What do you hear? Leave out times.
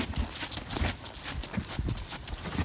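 A horse trotting on a gravel arena surface, its hoofbeats falling in a steady rhythm.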